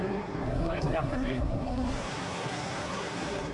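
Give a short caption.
Tuned cars accelerating at full throttle in a rolling drag race.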